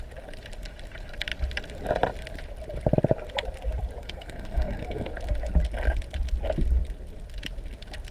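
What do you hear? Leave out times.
Muffled underwater sound over a coral reef.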